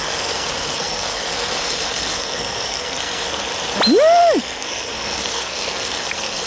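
Pork belly and bone-in pork chops sizzling steadily on a large cast-iron cauldron-lid grill, with a few faint crackles. About three and a half seconds in, a person gives a short closed-mouth 'mmm' hum that rises and falls while chewing.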